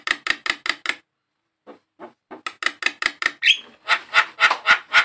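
Javan myna giving rapid runs of harsh, evenly spaced chattering notes: a short run of about seven notes, a brief pause, then a longer run that grows louder toward the end.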